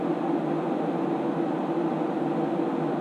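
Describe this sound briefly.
Cooling fans of an SGI Onyx2 running steadily: a constant whirring hum with a couple of steady tones in it.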